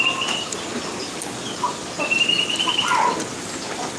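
A bird calling twice with high, thin whistled notes, faint. The second call is held for about a second and then falls away in pitch.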